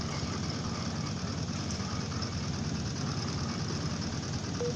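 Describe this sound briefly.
An engine running steadily with a rapid, rough beat, with no separate hammer blows standing out.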